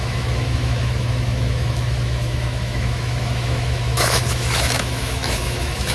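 Steady low hum, with two short rustles about four and four and a half seconds in as a wipe is rubbed over a cat's fur.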